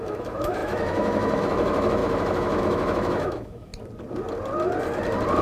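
Electric sewing machine stitching patchwork fabric: the motor speeds up with a rising whine, runs steadily for a few seconds, stops briefly a little past the middle, then speeds up again and runs on.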